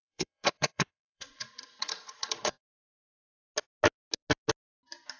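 Small magnetic balls clicking sharply as blocks of them snap onto a wall built of magnet balls: a few single clicks, then a dense clattering rattle of many balls. The pattern comes twice.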